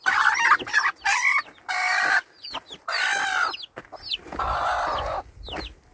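Chickens clucking and calling: a series of short, loud calls about half a second to a second long, with thin high peeps between them.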